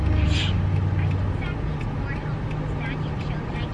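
Steady low rumble of a running car heard from inside the cabin, with a short voice sound right at the start and faint murmurs after.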